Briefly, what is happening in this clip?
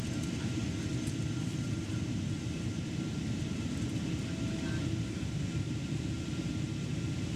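Boeing 777-200 cabin noise on approach, heard from a window seat by the wing: a loud, steady roar of engines and airflow, heaviest in the low range, with a few faint steady tones above it.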